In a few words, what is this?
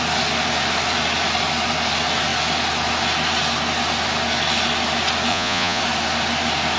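combine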